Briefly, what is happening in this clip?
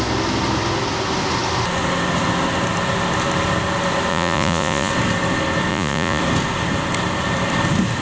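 Inside a moving bus.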